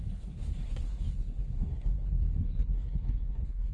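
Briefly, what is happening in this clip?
Dodge Grand Caravan 3.3-litre V6 running under load as the van is driven, heard from inside the cabin.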